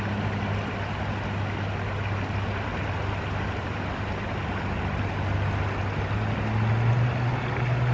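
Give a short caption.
Small river rapids rushing steadily over rock ledges.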